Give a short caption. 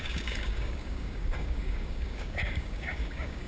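A hooked catfish splashing and thrashing at the surface beside a plastic kayak as it is played toward a landing net, in repeated short bursts, with a few knocks of tackle and net against the hull. A steady low rumble runs underneath.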